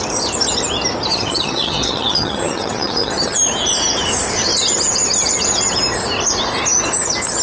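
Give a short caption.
Dawn chorus of many songbirds singing at once, with trills and chirps overlapping throughout, over a steady low background hush.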